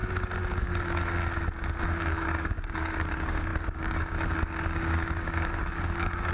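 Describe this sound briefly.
Middleweight superbike engine heard on board at racing speed, under heavy wind rush.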